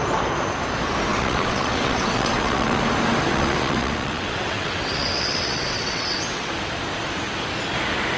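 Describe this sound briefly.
Tropical forest ambience: a steady high-pitched drone and a few short bird-like chirps over a constant wash of background noise.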